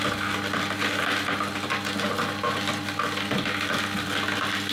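Hurom Chef GH horizontal slow juicer running on carrots: a steady low motor hum under irregular crackling and crunching as the auger crushes the carrot pieces being pushed down the chute.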